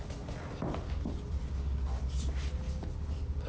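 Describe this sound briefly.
Towel rustling and rubbing as a Doberman puppy is dried off, over a low rumble.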